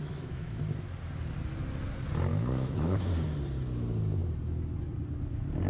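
Car engines running as cars drive by. Halfway through, an engine's pitch swings up and down as it revs past, and a shorter engine surge comes near the end.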